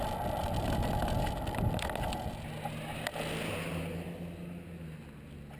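Wind rushing over a handlebar-mounted camera microphone on a moving road bicycle. It dies away over the last few seconds as the bike slows to a stop. A few sharp clicks come just before it fades.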